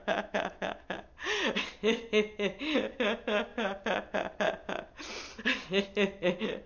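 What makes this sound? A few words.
laughter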